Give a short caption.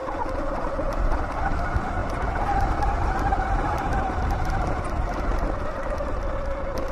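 Electric off-road motorbike's motor whining while riding over rough ground, its pitch drifting up and down with throttle and speed, over a low rumble of tyres and wind.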